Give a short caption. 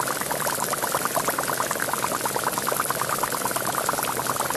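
Air bubbles fizzing and popping as they escape from dry river-bed sand flooded by advancing water: a dense, steady crackle of many tiny pops.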